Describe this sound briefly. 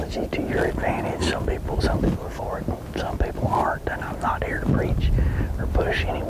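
A man whispering in short phrases, the hushed talk of a hunter on stand.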